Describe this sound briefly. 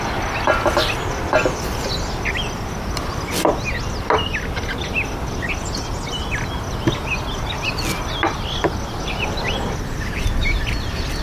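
Half-moon knife chopping green onions and leafy greens on a wooden cutting board.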